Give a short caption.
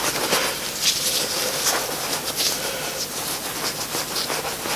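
Gloved hands pressing and tucking soft ceramic fibre wool insulation into a sheet-steel forge shell: irregular rustling and scratching with small ticks.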